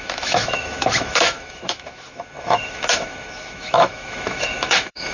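Sharp plastic clicks and knocks, about eight in irregular succession, from the case of an 18650 DIY power bank being handled as its end cap is worked off and back on.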